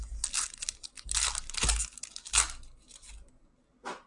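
Foil wrapper of a 2019 Donruss Optic football card pack being torn open and crinkled: a run of ripping and crackling bursts, loudest in the middle, dying away in the last half second.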